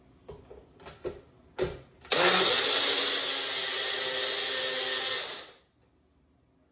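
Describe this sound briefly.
Personal single-serve blender: a few knocks as the cup is pressed onto the base.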